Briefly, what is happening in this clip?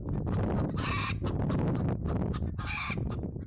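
Bantam chickens calling.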